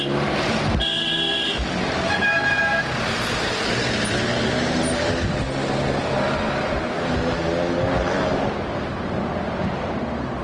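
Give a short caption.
Busy road traffic: engines running and revving.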